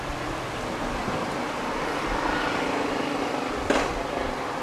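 Steady hum and hiss of street-stall background noise, with one sharp clack about four seconds in.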